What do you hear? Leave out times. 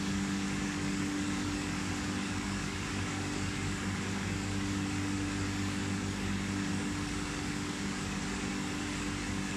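Steady low electrical hum of aquarium pumps and filtration over a soft hiss.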